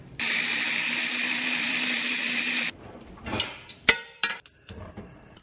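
Electric blender runs for about two and a half seconds, blending oat-and-egg-white pancake batter, with a steady hum under its whirr; it starts and stops abruptly. A few knocks and one sharp click follow as the container is handled.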